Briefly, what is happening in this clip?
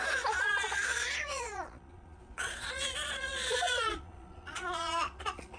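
A baby yelling loudly in high-pitched, wavering cries, in four bursts.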